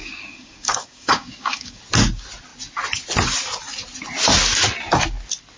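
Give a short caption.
Paper pages of a large hardcover book being turned and handled: a few soft swishes of paper.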